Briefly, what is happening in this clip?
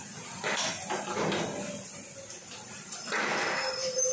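A wooden spatula knocking and scraping in a flat frying pan as a wheat-flour adai is worked.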